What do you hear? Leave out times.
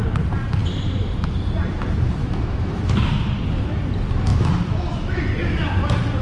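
Volleyball play: repeated sharp smacks of a volleyball being hit and bouncing, at irregular intervals, mixed with players' voices calling out, over a steady low rumble.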